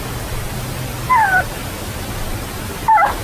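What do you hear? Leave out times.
Newborn puppy squeaking.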